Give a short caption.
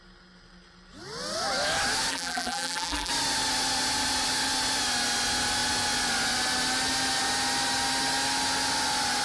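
GEPRC Cinelog 35 FPV drone's brushless motors and propellers, heard from the camera mounted on the drone.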